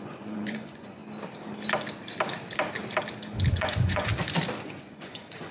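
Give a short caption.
Soft clicks, taps and rustles of hands pressing a self-adhesive rubber seal onto a pop-out window's frame and peeling back its protective paper.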